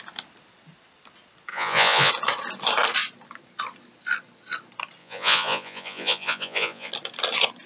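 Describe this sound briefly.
Plastic snack bag of salted pretzel sticks crinkling as it is worked open by hand, in three bursts of rustling with small clicks and crackles in between.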